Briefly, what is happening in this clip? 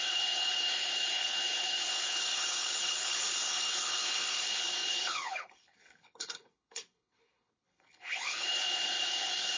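Cordless HiKOKI 36V MultiVolt sliding mitre saw. First come scattered clicks and knocks as its battery is fitted and a strip of wood is set against the fence.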